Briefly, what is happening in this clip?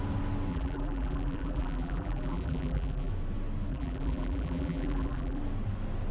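Car engine under load on a race track, its pitch climbing in long, slow pulls and dropping back a few times, over a heavy, steady low rumble.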